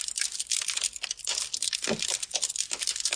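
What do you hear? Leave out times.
Aluminium foil crackling and pattering under small grains, an ASMR imitation of rain: a dense, irregular stream of tiny high ticks and crinkles.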